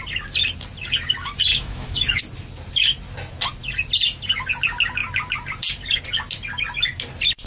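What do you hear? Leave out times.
Budgerigar warbling and chirping.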